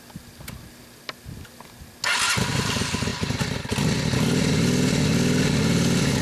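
V-twin cruiser motorcycle engine started up: quiet at first, then it catches suddenly about two seconds in, is revved for a couple of seconds, and eases back toward idle near the end.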